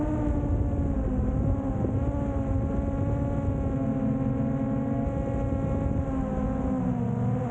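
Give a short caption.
DJI Mavic Air 2 quadcopter hovering close overhead, its four propellers giving a steady droning whine that wavers slightly in pitch.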